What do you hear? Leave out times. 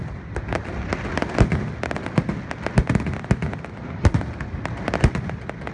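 Aerial fireworks display: shells bursting one after another in a dense, continuous barrage of bangs and crackles.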